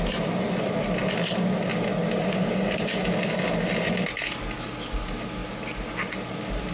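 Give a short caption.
Small knife whittling a piece of wood into a fork: scattered scrapes and clicks of the blade cutting the wood.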